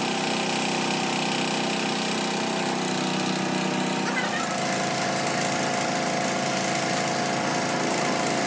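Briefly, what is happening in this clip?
A workshop machine runs steadily.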